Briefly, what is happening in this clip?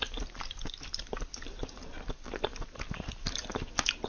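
Close-miked eating of thick noodles in black-bean sauce: wet chewing and mouth clicks throughout.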